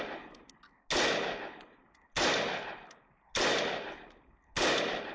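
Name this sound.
AR pistol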